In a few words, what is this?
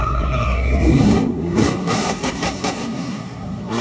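siren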